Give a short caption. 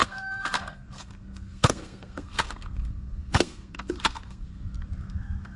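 Nerf foam-dart blasters firing.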